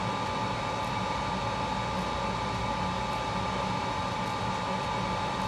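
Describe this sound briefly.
Steady machine hum with a constant high whine, unbroken throughout, with a few light clicks.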